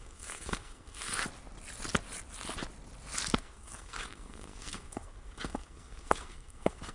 Soundscapes > Nature
Stamping Through Creek and River Stones , Fern Canyon Redwoods
Stomping and sloshing through a creek bed and river rocks recorded in the redwoods of california, Fern Canyon CA recorded on a Tascam D-05 field recorder